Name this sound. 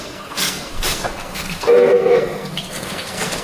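running water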